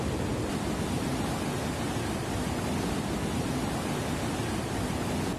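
Fast mountain stream rushing over rocks and boulders in white water: a loud, steady rush of water.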